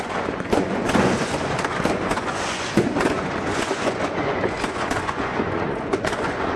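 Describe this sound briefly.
Many fireworks and firecrackers going off at once, a dense, continuous crackle of bangs and pops.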